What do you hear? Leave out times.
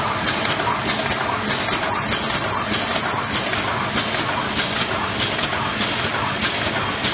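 Eraser packing machine running.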